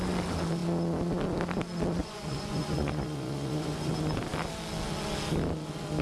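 DJI Phantom 2 quadcopter's motors and propellers buzzing steadily, heard from the onboard camera. The pitch drops about two seconds in and rises again near the end.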